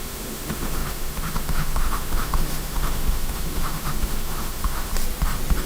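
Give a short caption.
A Pilot E95S fountain pen's medium nib writing on a small paper card, scratching softly in short, broken strokes as letters are formed.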